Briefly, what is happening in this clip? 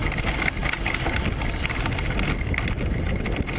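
Downhill mountain bike rattling and rumbling over a rocky trail, with wind buffeting the camera's microphone.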